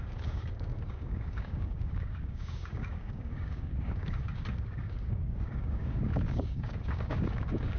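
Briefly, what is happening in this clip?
Wind buffeting the microphone in a heavy, steady low rumble, with scattered small clicks and knocks over it.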